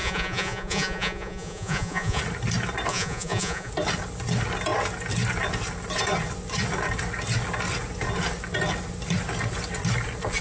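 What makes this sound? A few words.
peanuts in pan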